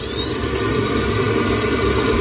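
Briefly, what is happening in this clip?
Baxi gas boiler's fan starting after a reset, as the boiler tries to light with a newly fitted spark generator.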